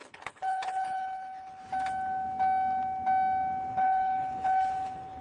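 Vehicle dashboard warning chime dinging over and over, about one and a half dings a second, each ding fading before the next. It follows a few clicks and rattles at the start and stops just before the end. A low hum comes in about one and a half seconds in.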